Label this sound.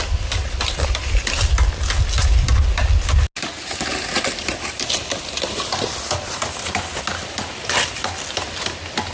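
tapping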